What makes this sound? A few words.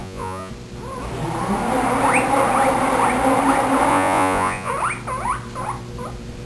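guinea pig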